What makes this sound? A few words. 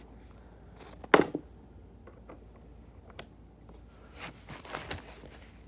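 aerosol spray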